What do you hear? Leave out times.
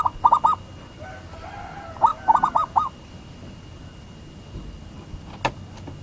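Zebra dove (perkutut) cooing.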